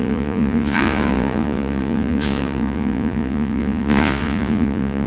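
Sharp metal clanks from a commercial convection oven's door and a sheet pan going in: one about a second in, a fainter one near the middle, and a louder one near the end. A steady machine hum runs underneath.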